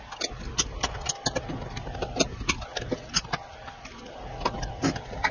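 Irregular light clicks and taps of a Sony ICF-SW7600G radio's circuit board and plastic case being handled and pressed into place by hand.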